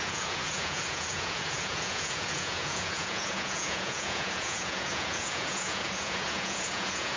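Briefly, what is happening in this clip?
Rainforest ambience: a steady hiss of the wet forest.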